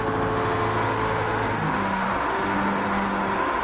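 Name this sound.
sawmill engine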